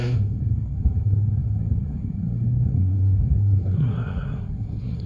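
Steady low background rumble, with a brief soft hiss about four seconds in and a fainter one near the end.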